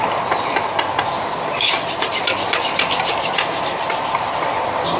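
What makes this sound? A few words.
cloth rubbing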